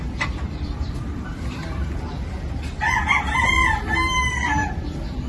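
An animal call in several pitched parts, starting about three seconds in and lasting about two seconds, with a few faint clicks near the start.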